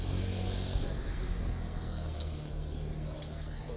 介壽獅子市場, Nangan Township - Walking through the market
Walking through the market, Traffic Sound